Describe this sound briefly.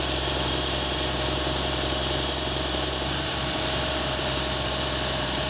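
Fendt 930 Vario tractor's six-cylinder diesel engine running steadily.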